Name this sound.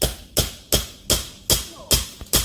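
hammer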